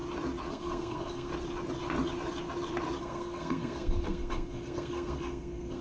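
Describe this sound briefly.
A metal spoon beating curd and gram-flour batter in a steel bowl: soft scraping and stirring.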